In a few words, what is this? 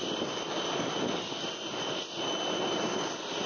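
jet engine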